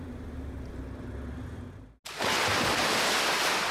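A low background hum for about two seconds, then a brief dropout and ocean surf washing onto the beach. The surf comes in loud and starts to fade near the end.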